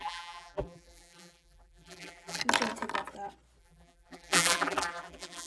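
Plastic LEGO minifigures and baseplate being handled by hand: clicks, rattling and scraping as a figure is pulled off the plate. There is a sharp click about a second in, and louder clatter about halfway through and again near the end.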